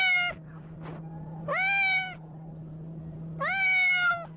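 A long-haired grey-and-white cat meowing loudly in protest while being handled: three long drawn-out meows, each rising then held. A steady low hum runs underneath.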